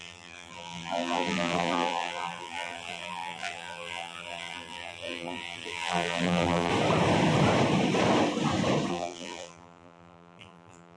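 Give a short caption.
Sea waves breaking and washing over the boulders of a rocky breakwater.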